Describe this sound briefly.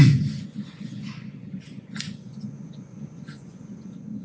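Classroom room sound.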